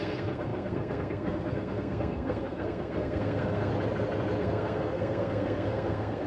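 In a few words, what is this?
motorcycle engine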